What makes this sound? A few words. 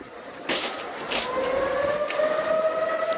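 tornado siren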